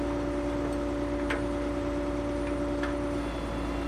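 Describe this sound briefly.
Heavy equipment engines running steadily, making a constant hum with a steady tone.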